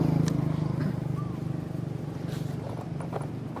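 A low engine hum fades away over the first second or two. Light scattered clicks and rustles of dry leaves follow as macaque infants move and forage on the ground, with one short high chirp about one and a half seconds in.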